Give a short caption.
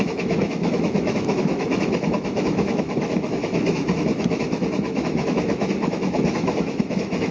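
Bulleid rebuilt West Country class three-cylinder steam locomotive 34046 'Braunton' working hard uphill, its exhaust beating steadily.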